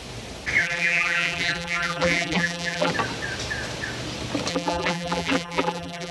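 A small bird chirping in a quick run of short notes for a few seconds from about a second in, over sharp clicks and knocks of thin bamboo sticks being handled and set into a lashed stick frame.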